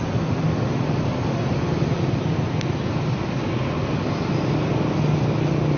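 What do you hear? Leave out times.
Steady low engine hum.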